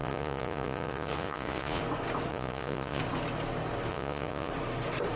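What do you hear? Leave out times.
A rubber timing belt being worked by hand off the sprockets and idlers of a Honda 3.5 L engine that is not running: a few light clicks and rustles over a steady low hum.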